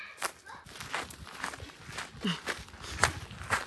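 Footsteps in boots on a dry dirt trail, a steady walking pace of about two steps a second.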